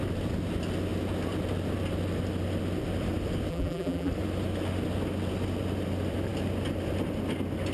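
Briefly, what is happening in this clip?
Komatsu PC400 excavator's diesel engine running steadily under load with a low hum, blended with the din of the concrete-crushing plant, as the machine works through concrete rubble.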